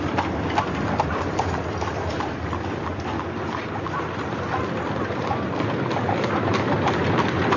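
Horses' hooves clip-clopping, a steady run of hoofbeats over a constant hiss.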